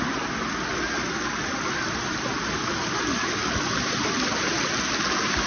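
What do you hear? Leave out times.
Shallow river water rushing and splashing over rocks, heard close up with the microphone just above the surface.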